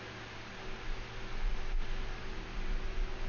Sound effects > Objects / House appliances
Two electric fans in a garage. Recorded with a TASCAM DR-70D with external sE7 mics.
fans, garage